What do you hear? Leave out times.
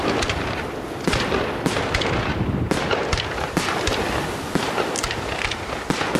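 Aerial firework shells bursting in a rapid, continuous barrage of bangs and crackle.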